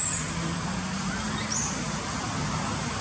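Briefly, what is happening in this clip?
Steady hum of distant road traffic.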